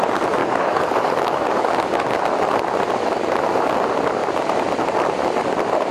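Wind buffeting the microphone: a steady, loud rushing noise that does not let up.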